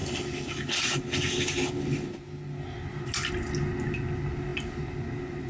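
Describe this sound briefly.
Wet shaving with a cartridge razor on coconut-oiled skin: short scraping strokes over stubble, with small wet clicks and squishes.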